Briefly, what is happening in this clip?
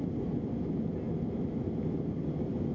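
Steady low engine and airflow noise inside the cabin of an Airbus A320 climbing after takeoff, heard from a window seat over the wing.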